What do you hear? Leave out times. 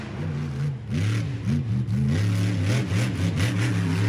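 A 1,500-horsepower competition monster truck engine revving hard, its pitch rising and falling as the throttle is worked.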